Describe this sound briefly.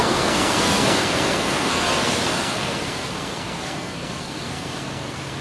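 Sea waves breaking and washing up on the shore, a steady rush that swells and eases, with some wind.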